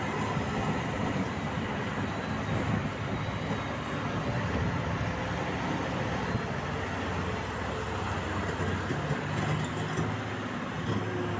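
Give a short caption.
Diesel engine of a loaded BharatBenz tipper truck running as it drives across the quarry floor.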